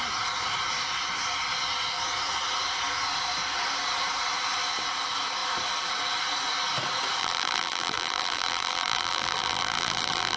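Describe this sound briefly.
Planet replica early steam locomotive standing in steam, with a loud, steady hiss of escaping steam.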